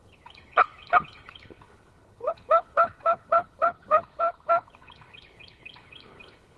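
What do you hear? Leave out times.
Series of turkey yelps.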